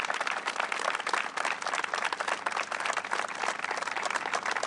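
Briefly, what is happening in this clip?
Crowd of people applauding, many hands clapping steadily.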